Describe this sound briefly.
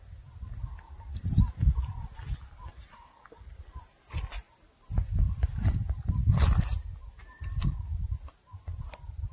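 Outdoor bush ambience: low rumbling in irregular gusts, with faint short bird-like chirps and a thin, steady high insect-like whine.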